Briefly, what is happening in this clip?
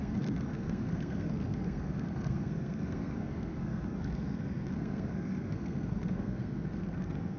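Cabin noise of an Airbus A330-200 on its landing rollout with the ground spoilers raised.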